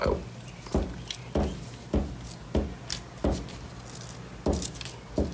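Glue stick rubbed over a torn magazine scrap on paper in short strokes, about eight dry scrapes roughly every half second to second.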